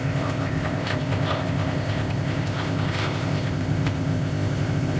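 Solis compact tractor's engine running steadily under load, driving a rear-mounted Wessex flail mower as it cuts grass: a steady low drone.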